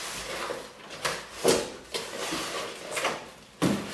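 Cardboard scraping and scuffing as a boxed set is worked out of a tight-fitting cardboard shipping box: a series of short scrapes and knocks.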